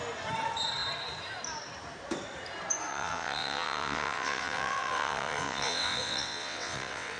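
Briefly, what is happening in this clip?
Sounds of a basketball game in a large, echoing gym: a basketball bouncing on the hardwood court, indistinct voices of players and spectators, and several short high sneaker squeaks.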